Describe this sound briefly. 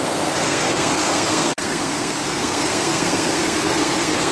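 Shallow stream rushing over stones and a small step in its concrete channel: a steady rush of water.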